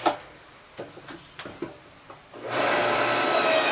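Earthquake 5-ton electric log splitter's motor and hydraulic pump running, cutting off just after the start. A quieter pause follows with a few light knocks, then the motor starts up again about two and a half seconds in. The ram is pushing against a wet log that it fails to split.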